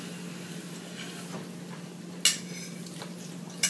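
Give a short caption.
Metal fork clinking against a ceramic bowl.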